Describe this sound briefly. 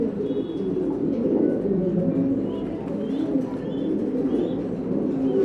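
Domestic pigeons cooing without a break, many low coos overlapping, while a puffed-up male pigeon courts with his tail fanned.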